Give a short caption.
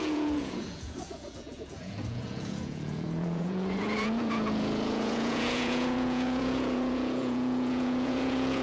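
Diesel Chevrolet Silverado pickup's engine revving up and held at high revs with its tyres spinning on the pavement in a burnout; the engine is running away.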